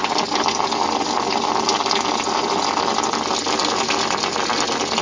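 Engine coolant pouring in a steady stream from an opened drain bolt on a DT466 diesel's oil cooler, splashing onto the floor below.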